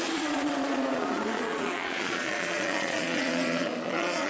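1000cc four-stroke superbikes running at racing speed past the barriers. One engine note drops in pitch as the bike goes by in the first second and a half, then more bikes come up with engines wailing.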